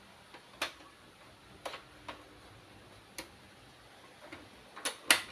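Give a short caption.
Scattered light plastic clicks and taps as a USB cable plug is handled and pushed into the port of an HP LaserJet P1606dn printer. There are about seven clicks.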